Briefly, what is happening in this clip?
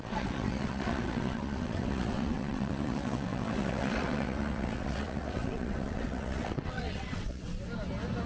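Steady running rumble and rattling of a moving Indian passenger train, heard from inside the coach, with passengers' voices mixed in.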